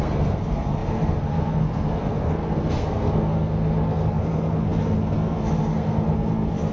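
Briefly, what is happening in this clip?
Cummins L9 diesel engine and Allison B400R-6 automatic transmission of a New Flyer XD40 bus running under way, heard inside the passenger cabin as a steady, loud low drone.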